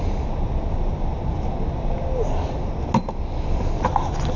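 Handling noise from a body-worn camera rubbing against a coat: a steady low rumble, with two sharp clicks about three and four seconds in.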